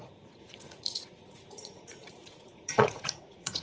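Hands rubbing salt into raw carp pieces in a stainless steel bowl: soft wet squishing and light slaps of fish flesh, with one louder slap about three seconds in.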